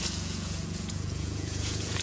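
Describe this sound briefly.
A steady low hum runs underneath scattered crackles and clicks from dry leaf litter.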